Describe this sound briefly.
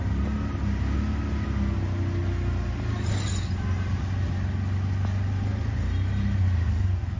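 Three-wheeled auto rickshaw's engine running with a steady low drone, heard from inside the open passenger cabin while driving on a wet street.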